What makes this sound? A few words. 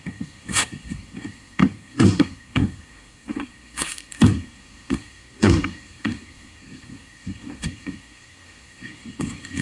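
hammer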